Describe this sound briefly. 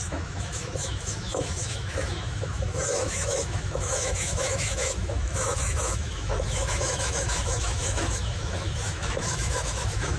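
Fingers rubbing and smudging charcoal on drawing paper, with faint, irregular scratchy strokes.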